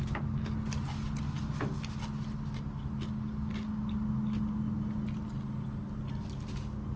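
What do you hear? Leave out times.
A steady low mechanical hum, made of several fixed pitches like an idling motor, with scattered light clicks and taps over it.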